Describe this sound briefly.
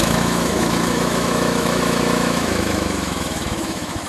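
Small gasoline engine on a portable band sawmill being pull-started.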